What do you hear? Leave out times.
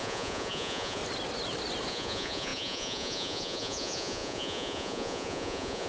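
Outdoor nature-style ambience: a steady rushing noise with repeated short high chirping calls.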